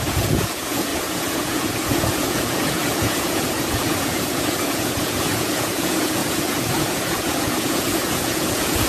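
Shallow creek water running and stirring around a wader's legs as he sweeps an electrofishing probe through it, with a steady low hum throughout.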